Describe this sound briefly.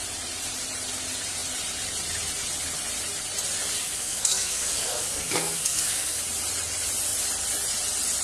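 Tomato, green chilli and ginger paste sizzling steadily as it fries in hot oil in a metal kadai. A flat metal spatula stirs it, scraping and knocking against the pan a few times.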